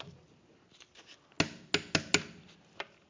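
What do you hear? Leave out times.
Torque wrench ratcheting and clicking on wheel lug nuts being tightened to 70 ft-lb.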